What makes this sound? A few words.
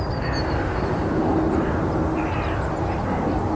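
red deer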